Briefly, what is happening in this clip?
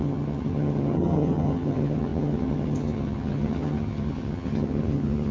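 Thunder from a severe thunderstorm.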